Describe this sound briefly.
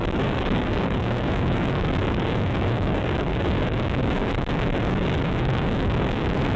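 Snowmobile engine running steadily at speed, mixed with wind rushing over the microphone; loud and unbroken throughout.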